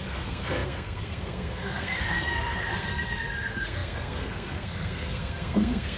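Outdoor ambience of birds calling: short high chirps recur about once a second over a steady low rumble. A drawn-out call, like a distant rooster crowing, holds for about two seconds near the middle.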